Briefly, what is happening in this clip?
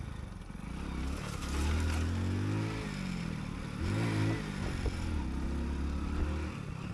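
Hero Splendor motorcycle's single-cylinder four-stroke engine revving up and easing off in quick surges as it is ridden over rough ground.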